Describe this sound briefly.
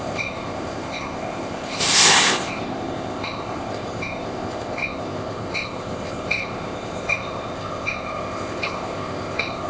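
Diesel locomotive air horn sounding four blasts, the first the longest, over the rumble of a freight train rolling past. Later, two short, sharp bursts of hiss cut through the steady rolling noise.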